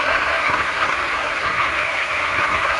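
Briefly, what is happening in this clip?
Steady rolling and rushing noise of a fast descent on a paved road.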